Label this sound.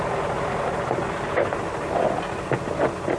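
truck engine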